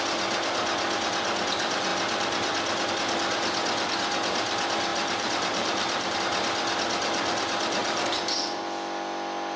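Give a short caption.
An engine running steadily with a constant-pitched drone. A hissier noise drops out and cuts back in several times.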